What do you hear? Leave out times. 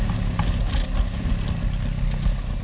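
Maxi-scooter engine running on the move, its pitch rising and falling several times as the throttle opens and closes, over a steady low wind rumble on the microphone.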